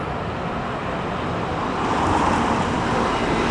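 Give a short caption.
The four Allison T56 turboprop engines of a C-130H Hercules on low approach make a loud, steady drone.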